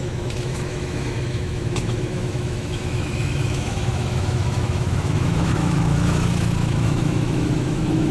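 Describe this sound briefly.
Street traffic.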